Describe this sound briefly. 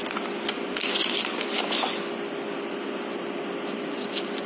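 Packaging being handled.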